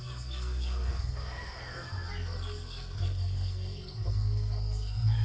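Wind rumbling on the microphone in uneven gusts, over a steady high-pitched insect drone and scattered short bird chirps.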